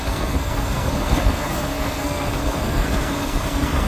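Yamaha motorcycle cruising at a steady speed: a steady engine hum under a loud, uneven rumble of wind on the microphone.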